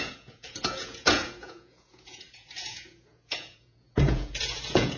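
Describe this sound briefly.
Aluminium pressure cooker being opened.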